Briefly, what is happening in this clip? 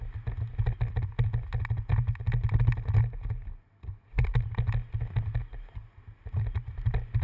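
Wind buffeting a helmet-mounted camera's microphone on a fast mountain-bike descent: a loud, uneven low rumble. Over it runs the rattle and knocking of the bike and its tyres over the rough dirt trail.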